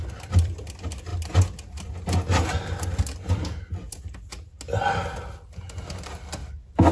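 Irregular clicks, taps and rustling from hands and tools working at the water shut-off valve and supply line under a sink, a valve that is tight and won't come off, with a sweatshirt sleeve brushing close to the microphone.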